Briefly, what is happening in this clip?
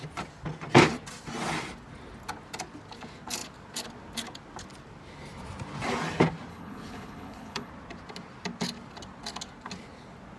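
Hand screwdriver turning wood screws into the slats of a plywood record crate.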